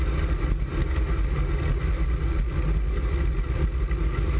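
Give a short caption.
Steady low wind rumble buffeting the microphone of a camera riding on a moving road bicycle.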